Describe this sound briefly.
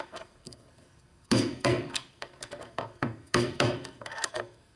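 Mallet with plastic faces knocking on a plastic drilling template set on a chipboard panel.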